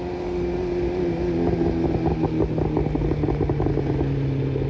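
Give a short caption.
Suzuki Carry DA63T mini truck's engine running at held, raised revs.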